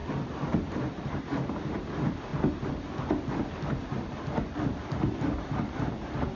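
A German Shepherd digging with its front paws at sofa cushions and a throw blanket: a quick, irregular scuffing and rustling of fabric.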